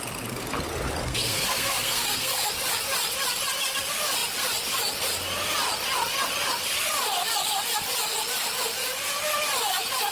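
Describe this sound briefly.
Makita angle grinder with an abrasive disc grinding and sanding carved wood: a continuous gritty grinding hiss over the motor's whine, its pitch wavering as the disc is pressed into the wood and eased off.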